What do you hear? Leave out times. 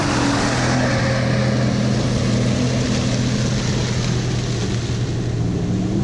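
Jeep Grand Cherokee ZJ's 5.2-litre V8 running at high revs through deep mud on 35-inch mud tyres, its revs rising and falling again and again.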